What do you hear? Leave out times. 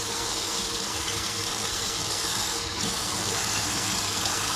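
Kitchen faucet running a steady stream into a stainless steel sink and down the drain.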